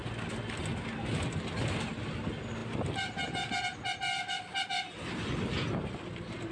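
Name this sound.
vehicle horn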